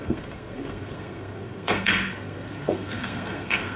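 Snooker shot: the cue tip strikes the cue ball with a sharp click about two seconds in, the balls meeting just after, and a fainter knock comes near the end as a red is potted.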